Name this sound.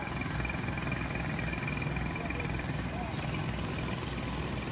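go-kart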